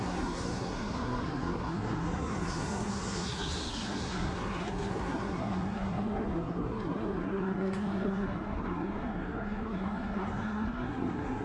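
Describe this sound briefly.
Rental go-kart engine running hard on track, its pitch repeatedly climbing and dropping as the kart accelerates out of corners and slows into them, over a steady rushing noise.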